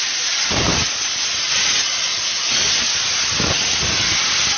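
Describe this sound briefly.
A loud, steady hiss.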